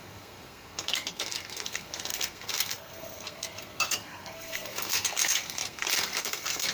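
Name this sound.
plastic bag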